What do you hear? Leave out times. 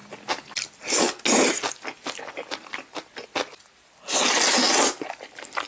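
Close-miked eating of black bean sauce noodles.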